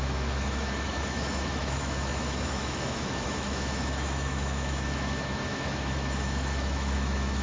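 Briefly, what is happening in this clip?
Four turboprop engines and propellers of a NOAA WP-3D Orion hurricane-hunter droning steadily, heard inside the cockpit, with a thin steady high whine over the low drone.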